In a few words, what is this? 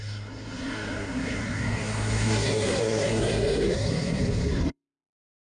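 motorcycle engine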